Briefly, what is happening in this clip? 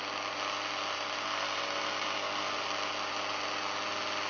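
INGCO mini die grinder's motor running steadily with a high whine, turning an engraving bit through its flexible shaft as the bit lightly scribes letters into a glass sheet.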